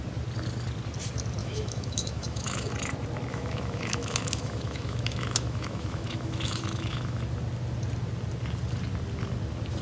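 Calico cat purring steadily while eating, with bursts of crunchy chewing and small clicks from about two to six seconds in.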